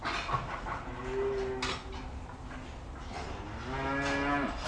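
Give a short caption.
Holstein dairy cows mooing.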